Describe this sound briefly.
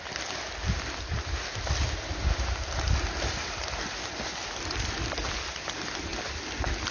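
Light rain falling outdoors: a steady soft hiss with scattered drop ticks, while gusts of wind buffet the microphone now and then.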